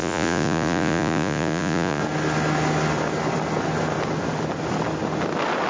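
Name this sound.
outboard motor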